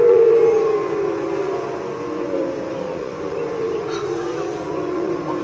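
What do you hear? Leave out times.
Thunderbolt 1000T outdoor warning sirens wailing.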